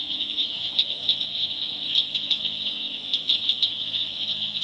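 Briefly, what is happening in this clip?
Dusk chorus of frogs and insects in a swamp: a steady high-pitched trill.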